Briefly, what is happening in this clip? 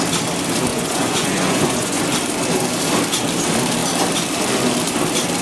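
Automatic hamburger packing machine and its belt feeding conveyor running, a steady mechanical din with a low hum and fine rapid ticking.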